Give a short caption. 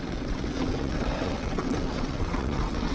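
Wind rushing over an action camera's microphone as a mountain bike rolls along at speed, with tyre noise and scattered short clicks and rattles from the bike.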